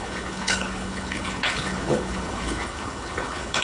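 Eating at the table: a handful of light, sharp clicks of spoons and chopsticks against bowls, with soft sipping and chewing between them. A faint steady hum runs under the first half.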